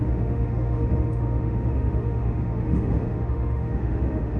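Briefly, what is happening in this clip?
Tosa Kuroshio Railway 8000-series diesel railcar running along the line, heard from inside the car. The engine and wheels make a steady low rumble with a faint whine.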